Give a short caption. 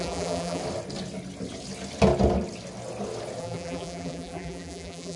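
Kitchen faucet spray running water over a block of ice and into a stainless-steel sink, a steady splashing rush.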